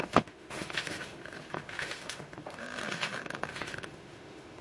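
Crunching and crackling, as of debris underfoot, with a couple of sharp clicks near the start. The crackling dies down about four seconds in.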